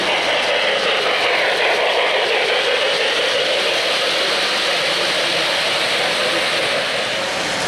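O-gauge three-rail model trains running on the layout, a passenger train and a freight train rolling past, making a steady rumble of wheels on track and motors.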